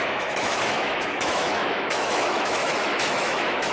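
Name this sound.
rifle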